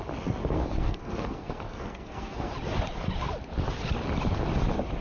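Rustling and scraping of a rain-jacket sleeve rubbing over a chest-mounted camera while the angler cranks a spinning reel to bring in a hooked fish, with irregular small clicks and knocks.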